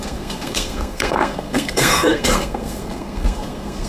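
Whiteboard marker drawn across a whiteboard: several short scratchy strokes, bunched in the first half, as a set of axes and a curve are sketched.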